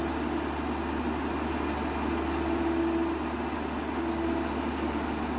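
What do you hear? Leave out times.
Heavy diesel engine running steadily.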